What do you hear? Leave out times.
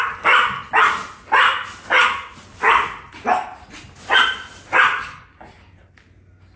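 Long-haired Chihuahuas barking rapidly in sharp, high-pitched yaps, territorial barking at a delivery driver outside the window.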